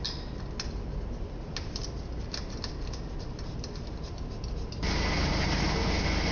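Irregular sharp clicks and taps of parts and hand tools being fitted during reassembly in a truck's engine bay. About five seconds in, they give way abruptly to a louder, steady background noise.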